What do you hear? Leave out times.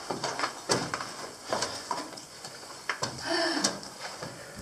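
Irregular knocks, taps and scrapes of someone climbing a wooden ladder and moving onto a timber landing: boots and hands striking the rungs and boards, with gear clinking.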